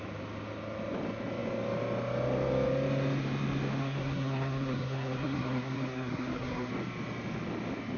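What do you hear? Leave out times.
BMW E30 320is's S14 2.0-litre four-cylinder engine, fitted with Schrick cams, a carbon airbox and an Evo2 muffler, running under way.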